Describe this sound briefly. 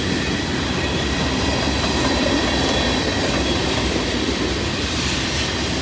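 Freight train cars rolling past in a steady rumble of steel wheels on rail, with faint thin high squeals from the wheels.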